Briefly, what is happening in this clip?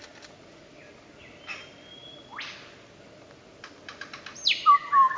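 Lyrebird singing.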